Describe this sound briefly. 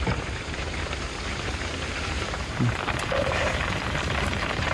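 Whole chickens deep-frying in a pot of hot oil.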